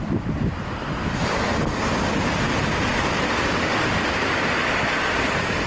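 Rough post-typhoon surf breaking and washing in, with wind buffeting the microphone. A low rumble at first, then from about a second and a half in a long rushing hiss as a wave breaks and its foam runs in.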